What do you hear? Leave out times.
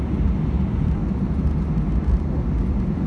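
Jet airliner cabin noise while the plane taxis: a steady low rumble from the engines and the rolling aircraft.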